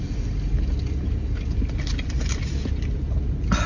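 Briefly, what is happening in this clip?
Steady low rumble inside a parked car's cabin.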